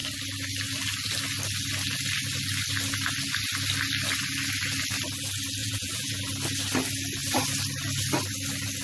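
Stuffed brinjals and potato pieces frying in hot oil in a pan over a high flame: a steady sizzle with many small crackles and pops, over a steady low hum.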